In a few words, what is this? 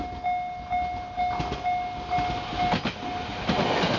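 level crossing alarm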